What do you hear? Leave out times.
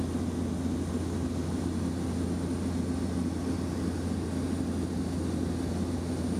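Steady drone of a propeller aircraft's engines heard from inside the cabin: an unchanging low hum with a faint high whine above it.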